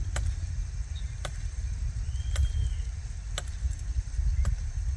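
Hand-held jab planter (matraca) clacking sharply about once a second as it is jabbed into the soil and snapped open to drop corn seed, over a steady low rumble.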